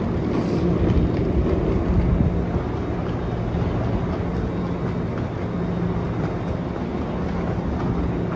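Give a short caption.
Steady rumbling ambience of a light-metro station, with a faint low hum coming and going, from a Canada Line train and the station around it.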